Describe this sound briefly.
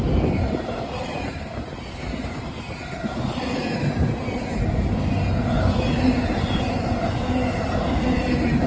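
Loaded double-stack intermodal freight cars rolling past close by: a steady heavy rumble and clatter of steel wheels on the rail.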